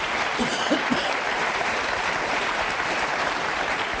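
Studio audience applauding: steady clapping from a large crowd.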